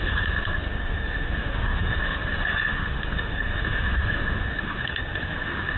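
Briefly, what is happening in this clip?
Muffled underwater sound picked up by a snorkeler's camera in its waterproof housing.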